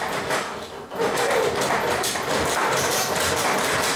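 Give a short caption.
A baby's activity jumper rattling and clicking as the baby bounces in it.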